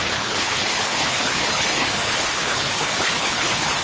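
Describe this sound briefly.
A small rocky woodland stream rushing and splashing over stones in little cascades, a steady even rush of water.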